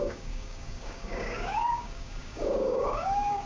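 Domestic cat making three soft, quiet calls: a short one at the start, one about one and a half seconds in that slides up in pitch, and a longer one near the end that rises and holds.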